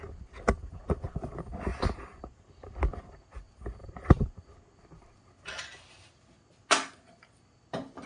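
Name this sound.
handling noise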